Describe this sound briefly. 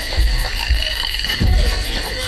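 Night ambience: crickets chirring steadily.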